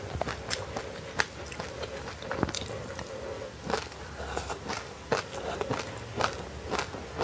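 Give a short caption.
Close-miked chewing of a frozen passionfruit coated in black and white sesame seeds: a fast, irregular run of crisp crunches and crackles.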